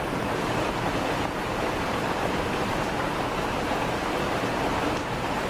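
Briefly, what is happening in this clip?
Rain falling steadily during a thunderstorm, an even hiss with no thunderclap.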